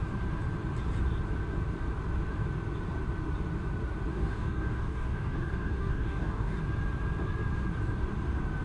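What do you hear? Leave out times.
Passenger train running at speed, heard from inside the carriage: a steady low rumble of wheels on the track with a constant high-pitched whine over it.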